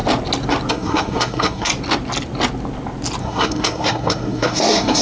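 A man chewing a full mouthful of rice and kimchi close to the microphone: wet, smacking mouth clicks a few times a second, with two louder, breathy mouth sounds near the end.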